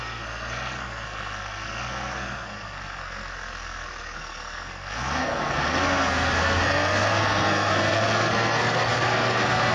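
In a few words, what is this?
tractor engine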